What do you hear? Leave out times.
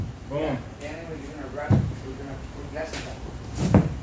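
A large fiberglass deck panel knocks and thuds against a skiff hull as it is lowered and shifted into place.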